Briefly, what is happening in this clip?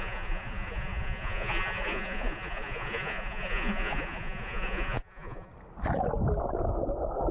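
Water running and gurgling.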